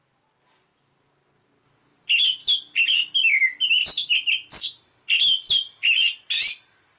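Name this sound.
thrush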